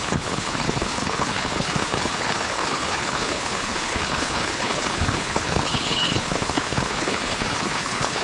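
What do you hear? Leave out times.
Heavy monsoon rain falling steadily, pattering on an umbrella overhead and on foliage and a wet brick path.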